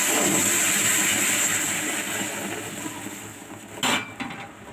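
Hot water sizzling and bubbling as it hits hot ghee and roasted broken wheat in an aluminium pressure cooker, loud at first and fading as it settles. A single sharp knock about four seconds in.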